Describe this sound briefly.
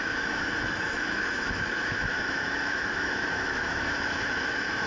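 Go-kart running at racing speed on an indoor track, heard from on board: a loud, steady high-pitched whine over motor and tyre noise.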